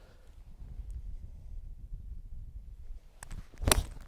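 A golf club strikes the ball from the fairway: one sharp click near the end, after a fainter sound about half a second earlier. Wind rumbles on the microphone throughout.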